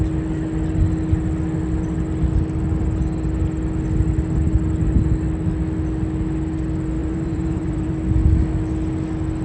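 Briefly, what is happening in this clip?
A steady machine hum holds one even pitch throughout, over an uneven low rumble.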